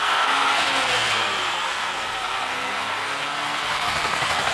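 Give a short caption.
A car engine running and revving.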